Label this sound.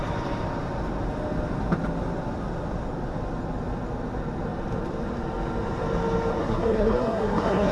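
truck engine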